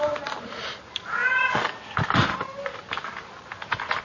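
A cat meows once, a short call a little over a second in. Soon after there is a single sharp click, louder than the meow, with faint small ticks around it.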